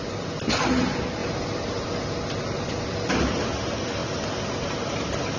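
Palletizing gripper head on a metal paint-pail line clamping and lifting pails: two sharp clunks, one about half a second in and a louder-onset one about three seconds in, over a steady machine hum.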